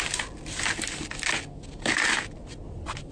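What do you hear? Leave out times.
Soft, dusty concrete being crushed and kneaded by hand in a bucket of damp grit, giving irregular gritty crunching and scraping.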